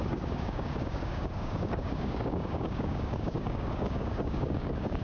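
Steady wind noise buffeting the microphone, an unbroken low rumble.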